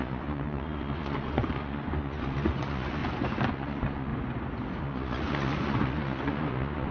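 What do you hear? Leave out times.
New Year fireworks going off across a city: a constant rumble of booms with frequent sharp bangs throughout.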